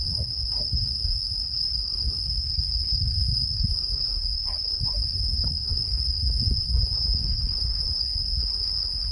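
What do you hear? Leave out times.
Insects chirring in one steady high-pitched trill.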